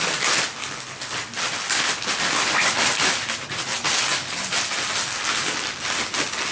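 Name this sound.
plastic packaging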